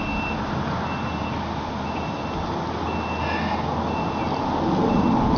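A vehicle's reversing alarm beeping about once a second over a low engine rumble. A louder low rumble swells in near the end.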